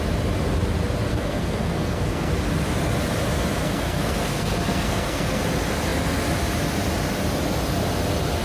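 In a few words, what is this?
extrusion line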